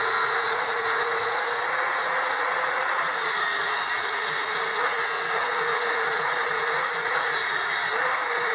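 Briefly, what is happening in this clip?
Bosch angle grinder running continuously and grinding weld beads down flush on a steel body panel. A steady whine runs through the grinding noise, its pitch wavering slightly.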